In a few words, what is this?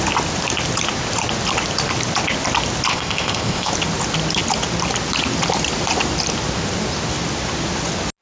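cat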